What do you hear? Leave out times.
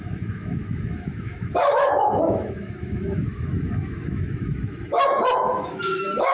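Dog barking.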